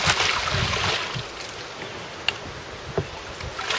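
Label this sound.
water splashing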